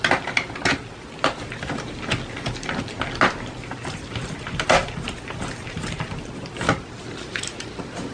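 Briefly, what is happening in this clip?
Scattered sharp clicks and taps of a mini Phillips screwdriver and gloved fingers on the plastic underside of a Dell Latitude E6530 laptop. The clicks come in irregular clusters.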